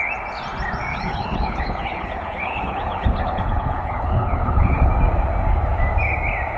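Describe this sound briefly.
Several songbirds singing and chirping over a steady outdoor hiss.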